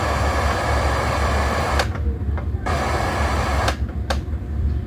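Hissing FM static from a Panasonic AV receiver's tuner played through a small test speaker, tuned to 98 with no antenna connected, so no station comes through. The hiss cuts out briefly a few times, about two seconds in, about four seconds in and near the end.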